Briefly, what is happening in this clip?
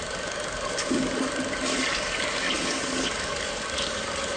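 A toilet flushing, water rushing, over a faint steady hum.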